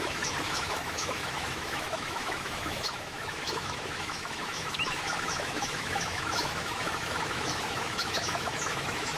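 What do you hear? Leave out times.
Steady trickle of running water.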